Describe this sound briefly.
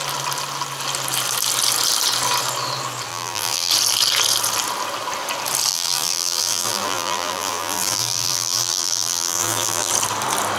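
Fuel pouring from an upturned plastic jerry can through its spout into a tractor's fuel tank.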